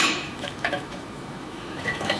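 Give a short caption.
Hinged stainless wire grill basket rattling and clinking as it is unlatched and its top grid lifted open.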